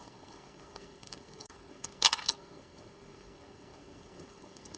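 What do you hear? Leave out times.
A few small metallic clicks and clinks as tiny parts are handled while the electrode is fitted into the tweeter's ceramic holder.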